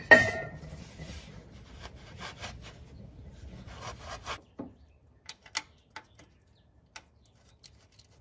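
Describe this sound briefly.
Small metal clicks and rubbing as a new battery ground cable's terminal lug is handled and seated on the engine-block grounding bolt.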